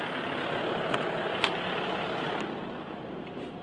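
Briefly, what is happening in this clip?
Fire engine running with its pump and compressed air foam system: a steady, loud mechanical noise.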